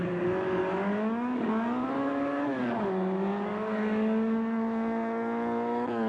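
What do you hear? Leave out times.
Small racing hatchbacks' engines revving hard through a cone slalom, the note climbing and dropping again and again as the drivers lift, brake and accelerate.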